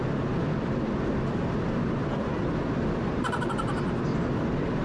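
Steady low rumble of a large ship's machinery on deck. About three and a half seconds in, a brief high rattle of rapid pulses sounds over it.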